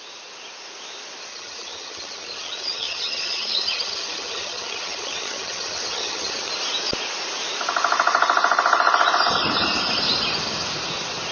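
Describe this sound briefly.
Forest ambience fading in.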